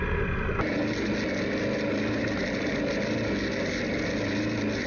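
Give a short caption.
Honda Africa Twin motorcycle's parallel-twin engine running under way on a dirt track, mixed with wind noise.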